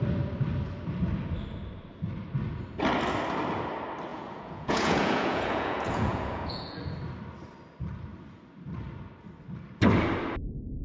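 Racquetball rally: the hard rubber ball cracking off racquets and the court walls, each hit echoing in the enclosed court, with low thuds of footfalls in between. The loudest crack comes near the end, and the court sound cuts off abruptly just after it.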